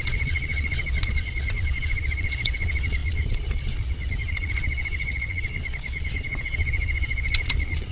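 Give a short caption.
Bonfire burning with a steady low rumble and frequent sharp crackles and pops.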